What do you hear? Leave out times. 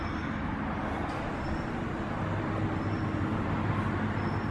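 Stainless steel twin-shaft industrial shredder and bone breaker running without load.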